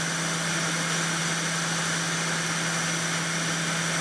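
Hot air rework station blowing steadily on a circuit board to melt the solder under a burned charger IC: an even, constant hiss with a low hum underneath.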